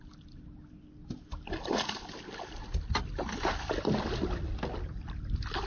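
Irregular knocks, rustles and water splashes in a bass boat while a bass that swallowed a swim bait is unhooked, with a sharp click about three seconds in. A faint steady hum sits under the first second and a half.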